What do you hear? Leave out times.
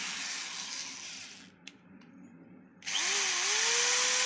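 Eastman EKSD-10 corded 350 W electric screwdriver motor run in five bursts. Each time the motor whine rises in pitch as it speeds up and falls away as it slows, with short pauses between runs.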